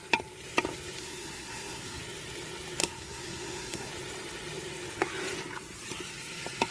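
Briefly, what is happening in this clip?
Potato and cauliflower pieces frying in oil in a clay pot, a steady sizzle. A spoon stirs them and knocks against the pot in sharp clicks.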